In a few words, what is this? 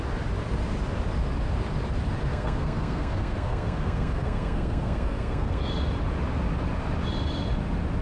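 vehicle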